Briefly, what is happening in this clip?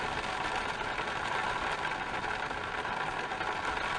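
Thunderstorm rain and wind beating on an RV, heard from inside: a steady rushing noise with no let-up.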